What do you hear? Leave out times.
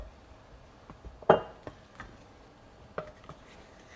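Wooden spatula stirring thick taro cake batter in a stainless steel bowl, knocking and scraping irregularly against the bowl's side.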